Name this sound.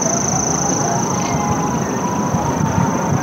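insect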